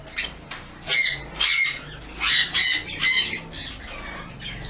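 Sun conures squawking: about five short, high-pitched calls in quick succession between about one and a half and three and a half seconds in.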